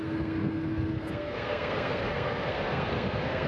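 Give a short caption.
Twin turbofan engines of a Boeing 777 airliner spooling up for takeoff.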